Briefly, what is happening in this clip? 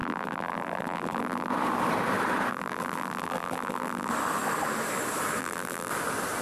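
Road traffic close by: cars passing.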